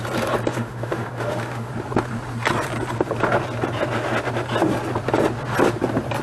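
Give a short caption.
Cardboard box being opened and handled: irregular scraping and rustling of the flap and lid.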